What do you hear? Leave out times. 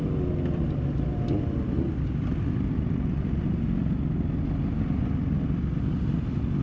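Motorcycle engines running and revving while riding, with steady wind and road noise.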